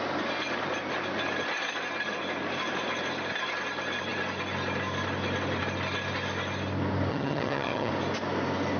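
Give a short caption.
Truck-mounted borewell drilling rig running loud and steady: engine drone with the rotating drill rod and the rush of compressed air blowing rock cuttings out of the hole.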